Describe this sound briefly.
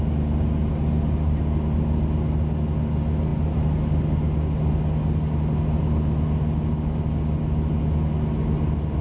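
Single-engine high-wing light aircraft's piston engine and propeller droning steadily in level cruise flight, heard from inside the cabin as a loud, even, low hum.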